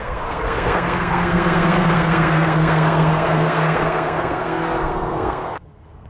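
A group of BMW X6 M SUVs passing at speed with their twin-turbo V8 engines running hard. The engines grow loud, are at their loudest about two seconds in, then ease slightly before the sound cuts off suddenly near the end.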